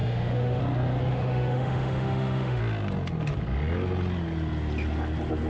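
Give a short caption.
20 hp Evinrude outboard motor running.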